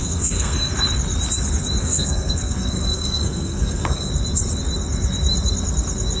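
Crickets chirping in a steady high trill, with a faster pulsing chirp above it, and a few faint clicks.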